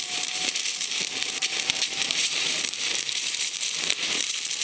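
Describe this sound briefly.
DC stick welding arc on aluminum: the electrode burning with a steady crackling hiss and many small pops throughout.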